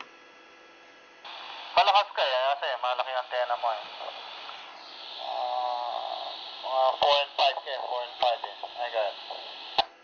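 A ham radio operator's voice coming back over an analog FM link through a transceiver's speaker, with a steady hiss behind it; the squelch opens about one and a half seconds in. The hiss is the sign of a weak signal, reading only S1 to S2.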